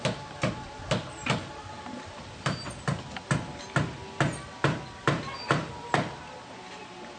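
Hammer blows on a wooden plank, a steady series of sharp strikes at about two to three a second: four, a short pause, then about nine more.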